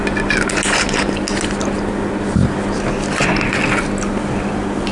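Small sharp clicks and taps from a glass soda bottle being handled and its cap worked on, with a low thump about two and a half seconds in, over a steady low hum.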